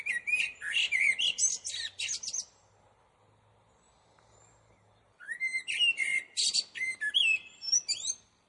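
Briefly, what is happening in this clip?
Male Eurasian blackbird singing.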